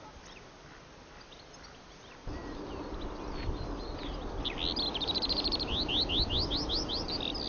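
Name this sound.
songbird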